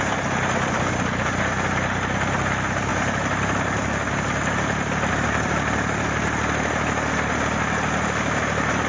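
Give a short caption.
Al-Ghazi tractor's diesel engine running steadily under load as it drives a front-mounted reaper binder through standing wheat.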